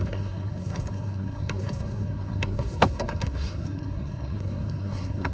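Small boat's outboard motor running steadily at low speed, a low even hum, with a few light knocks and clicks over it.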